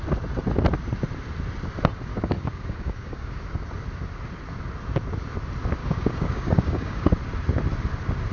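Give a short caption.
Wind rushing and buffeting the microphone of a phone held at a moving car's window, with irregular gusty thumps over steady road noise from the car.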